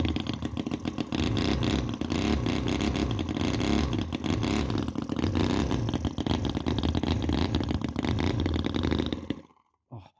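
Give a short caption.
Microcosm R28 model 45-degree V-twin petrol engine (4.3 cc) running fast and loud on the bench.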